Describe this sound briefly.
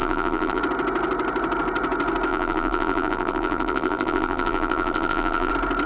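125 cc trail motorcycle engine idling steadily, with the bike standing still.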